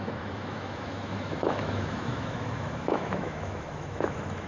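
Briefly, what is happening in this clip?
Fireworks going off at a distance.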